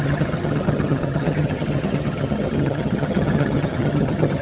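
Fishing boat's engine running steadily, a low rumble, with a brief click near the end.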